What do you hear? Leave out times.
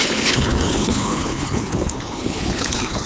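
Wind buffeting the microphone in gusts, over the electric motors of a Traxxas E-Maxx monster truck whining and its tyres running on gravel as it drives.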